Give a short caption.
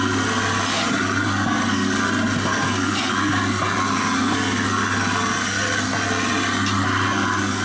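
BoilieRoller dough mixer running, its six spinning fingers churning boilie dough in a metal pot: a steady hum with a few faint clicks.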